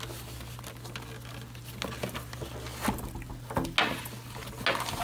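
Hands unfastening and handling a leather-covered cylindrical case: soft rustling of leather with a few clicks and knocks, the sharpest about four seconds in.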